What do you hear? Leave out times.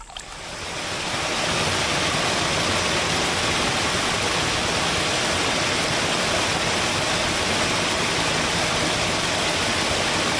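Water trickling and splashing from a dragon-shaped spout into a stone hand-washing basin (temizuya), a soft, finely pattering trickle.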